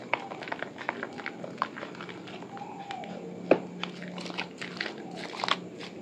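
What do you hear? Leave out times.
Hands squeezing and kneading thick wet soap lather around a soaked bar of soap.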